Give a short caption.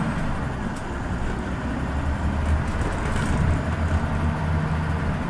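Scania OmniLink CL94UB city bus.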